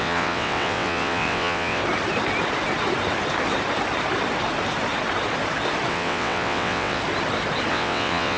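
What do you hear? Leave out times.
Rainforest ambience.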